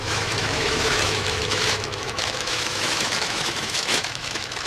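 Packaging being opened by hand: continuous crinkling and rustling of paper and wrapping, with a sharper crackle near the end.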